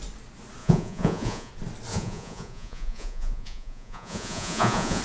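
Large cardboard box holding an artificial Christmas tree being opened and handled: a series of knocks and thumps from the flaps and contents, then rustling and scraping near the end.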